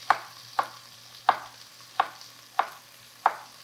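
Chef's knife slicing through fresh ginger root and hitting a wooden cutting board, six crisp chops about two-thirds of a second apart.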